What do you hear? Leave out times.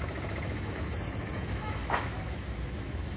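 Steady low rumble of passing motor traffic.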